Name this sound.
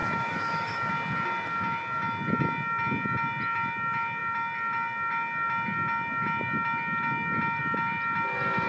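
crossing bell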